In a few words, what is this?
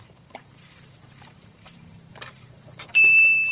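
bell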